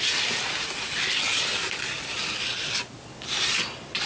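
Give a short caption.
Plastic card scraped repeatedly across wet paint on paper.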